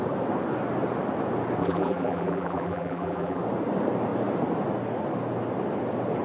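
Sea waves washing on the shore, a steady rushing noise.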